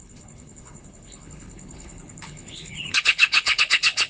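Caged greater green leafbird (cucak ijo) singing: a short note, then near the end a loud rapid chattering series of about ten chirps a second for over a second. A faint steady high tone sounds throughout.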